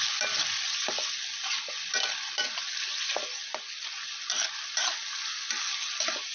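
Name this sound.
wok stirring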